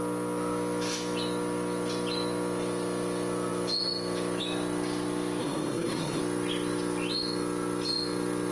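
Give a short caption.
Espresso machine's pump running with a steady hum while a shot is pulled, with a few short high chirps over it.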